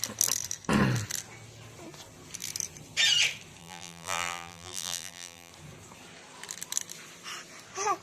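A baby at play: scattered rustling and handling noises, with a short baby vocalization near the end.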